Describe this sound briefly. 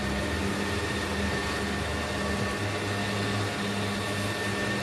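Tractor engine working under load with a New Holland H7230 disc mower-conditioner running behind it, mowing grass after its bearing was replaced, heard from inside the cab as a steady drone with a constant whine.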